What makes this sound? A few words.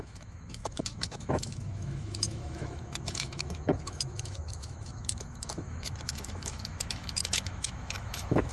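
metal clinking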